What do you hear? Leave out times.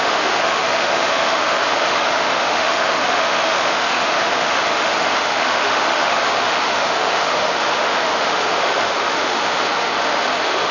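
12 HP Briggs and Stratton lawn mower engine idling.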